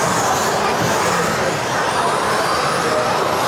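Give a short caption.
Several electric RC off-road buggies racing together: overlapping high-pitched motor whines rising and falling as they accelerate and brake, over tyre noise, with a few short sharp knocks.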